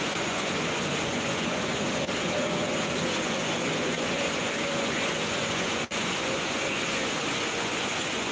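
A steady rushing noise, even and unbroken, with a brief dropout about six seconds in.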